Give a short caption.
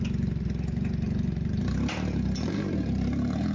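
400cc motorcycle engine running.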